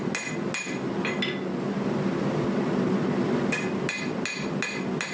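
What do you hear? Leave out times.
Hand hammer striking a red-hot 1095 steel knife blank on an anvil, forging the blade.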